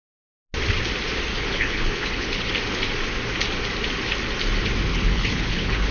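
Heavy rain at the onset of a hurricane, falling steadily with scattered individual drop splashes; the sound cuts in suddenly under a second in.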